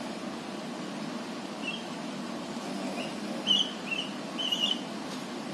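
Javan mynas giving a handful of short, high chirping calls, starting about one and a half seconds in and coming thicker near the end, over a steady hum of road traffic.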